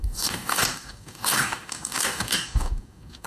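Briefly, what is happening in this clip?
Soft foam clay and its plastic packaging, a flower-shaped palette and a piping bag, crackling and crinkling under the fingers as the clay is pressed and squeezed out. The sound is a run of irregular sharp crackles that come in clusters, with a quieter stretch early on between them.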